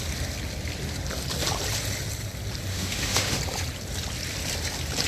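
Small lake waves lapping and splashing against shoreline rocks in an irregular rhythm, with wind rumbling on the microphone.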